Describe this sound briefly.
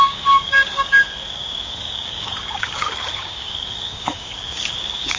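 Dense chorus of western chorus frogs calling from a vernal pool: overlapping rising trills, kept up without a break.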